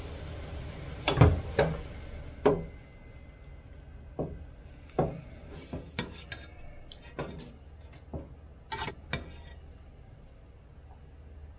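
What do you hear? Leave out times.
Kitchen handling sounds from cooking ramyeon: pots, bowls and utensils knocking and clinking, some clinks ringing briefly.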